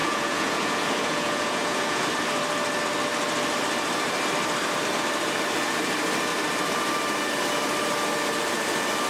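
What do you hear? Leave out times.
Müller Martini Progress two-colour web offset printing press running.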